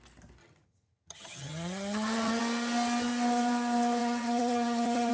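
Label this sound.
power sander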